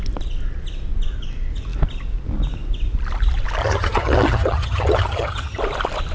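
Bare feet kicking and splashing in pond water: a dense run of splashes begins about two and a half seconds in and lasts about four seconds. Before it, small drips and splashes of water with repeated short high chirps.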